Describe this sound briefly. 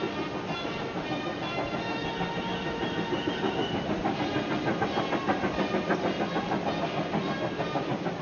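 Steam locomotive hauling a train of coaches, its running and rail clatter steady throughout, with several held pitched tones over the rhythm.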